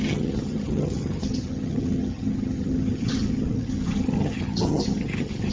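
Tabby kitten purring steadily and faintly while being stroked, with light rustling from the hand on its fur and the plush bed.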